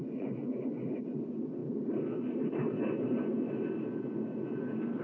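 Jet aircraft engine running on the flight line: a steady rumble with a thin high whine above it that rises slightly near the end.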